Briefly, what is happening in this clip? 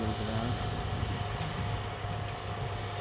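Farm tractor engine running steadily under load as it pulls a strip-till planter bar through the field, a constant drone with a steady hum.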